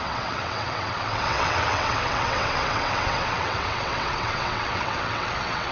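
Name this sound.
truck engine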